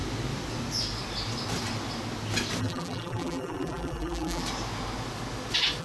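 Small caged finches (Gouldian finches and waxbills) giving a few short, high chirps, with a louder sharp double chirp near the end. A low steady hum runs underneath.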